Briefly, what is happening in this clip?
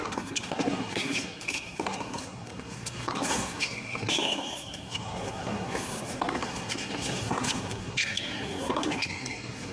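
Tennis rally on a hard court.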